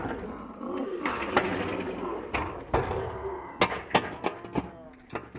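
Stunt scooter slamming down and clattering across concrete after a bail. A loud bang opens it, followed by a string of sharp knocks and clicks that thin out near the end.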